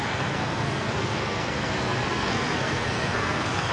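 Steady street traffic noise, a continuous even rumble with no distinct single event.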